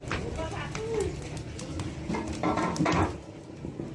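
Indistinct voices talking, with clinks and clatter of dishes and pots in a small kitchen.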